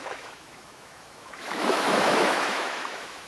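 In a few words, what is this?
ocean waves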